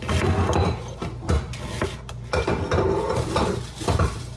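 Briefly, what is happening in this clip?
Kitchen knife chopping through an onion onto a wooden cutting board in irregular knocks, mixed with clinks of dishes and cutlery.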